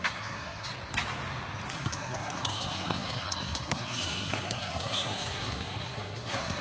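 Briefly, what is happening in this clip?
Basketballs bouncing and being tapped against a wall and backboard: a string of irregular sharp thuds.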